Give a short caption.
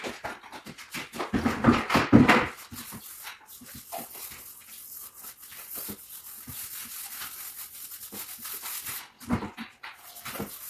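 Intermittent rustling and crinkling of a wallpaper sheet being handled and folded, with scattered sharp knocks.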